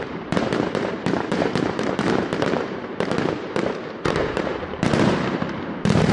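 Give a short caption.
Fireworks display.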